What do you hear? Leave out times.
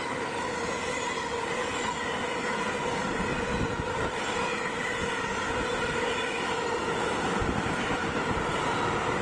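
Freight wagons rolling past at speed, with continuous wheel and rail noise and a steady metallic wheel squeal.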